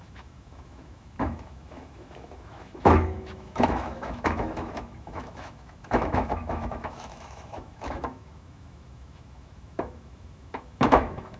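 A 50-gallon water heater being walked and tipped into the back of an SUV: an irregular series of metal thumps, knocks and scrapes against the vehicle, the loudest bang about two and a half seconds in and another near the end.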